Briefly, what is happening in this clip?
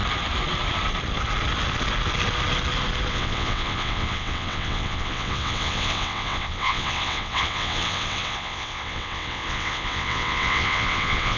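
Heavy wind noise buffeting a suction-cup-mounted camera in the open cockpit of an '84 Royale S2 sports racer at racing speed, with the engine fainter beneath it, its pitch climbing and falling with the revs.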